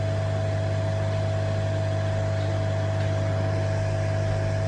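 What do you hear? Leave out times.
Hot-air rework station blowing heated air through its nozzle: a steady fan hum with a constant whine and an even hiss of air, unchanging throughout.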